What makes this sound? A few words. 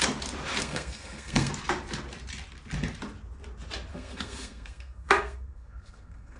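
foam packaging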